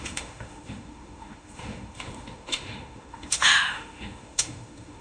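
Mostly quiet room with scattered light clicks and knocks from a coffee cup being handled after a sip, and a short breathy hiss about three and a half seconds in.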